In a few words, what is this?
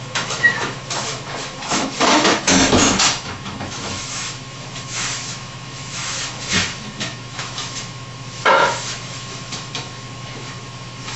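toilet stream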